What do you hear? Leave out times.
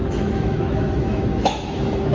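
Workshop machinery running with a steady hum and one constant tone, from the electric motor that spins the fan covers while their rims are painted.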